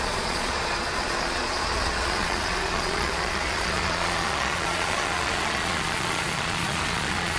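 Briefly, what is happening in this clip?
Siemens Desiro diesel multiple unit passing close by.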